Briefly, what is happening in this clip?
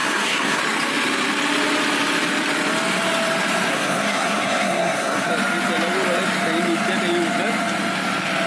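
John Deere 5050 D tractor's three-cylinder diesel engine running steadily under load as it pulls a chisel plough through the soil, its note drifting slightly in pitch.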